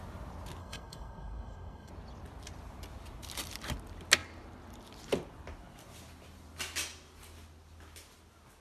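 A front door being unlocked and opened: a sharp click about four seconds in, then a few softer knocks and clicks of the lock and handle, over a low steady rumble that dies away in the second half.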